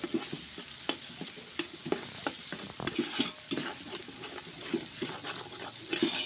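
Ginger-garlic paste and curry leaves frying in hot groundnut oil, on their way to brown: a steady sizzle with many small crackles and pops. A spoon stirs through the pan.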